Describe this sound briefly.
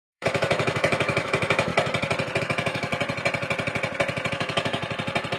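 Walk-behind power trowel's small gasoline engine running steadily under load, a loud, fast, even pulsing heard close up, while it floats the fresh concrete slab.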